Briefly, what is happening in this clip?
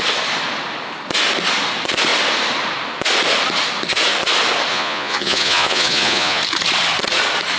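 Professional 1.3G display fireworks going off.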